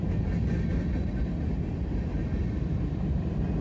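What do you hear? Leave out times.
Norfolk Southern freight cars rolling past: a steady rumble of steel wheels on rail.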